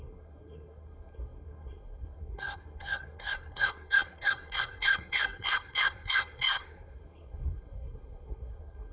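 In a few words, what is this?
turkey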